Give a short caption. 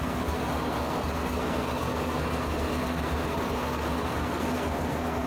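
Heavy diesel engine running steadily at a constant speed close by, with an even hum and low rumble throughout.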